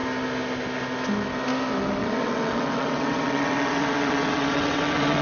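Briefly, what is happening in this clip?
Motorcycle engine holding steady revs through a long sweeping curve, heard from on the bike with wind rushing past.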